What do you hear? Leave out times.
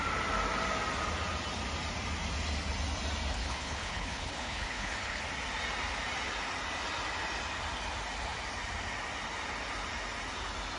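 Siemens Vectron class 193 electric locomotive passing at speed with a long intermodal freight train: a whine that falls in pitch as the locomotive goes by.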